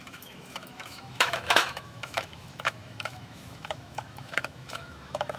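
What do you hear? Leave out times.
Steel spoon clinking and scraping against a stainless steel bowl while rice flour is stirred into a wet semolina batter.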